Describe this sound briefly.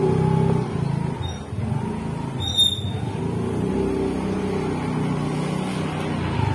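A motor vehicle engine running.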